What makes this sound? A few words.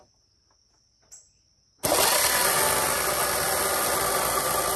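power tool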